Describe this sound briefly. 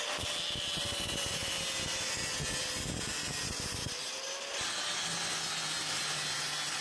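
Angle grinder cutting through the metal frame of a clothes drying rack.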